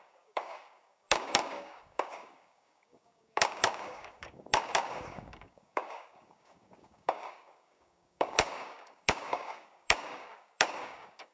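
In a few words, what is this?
pistol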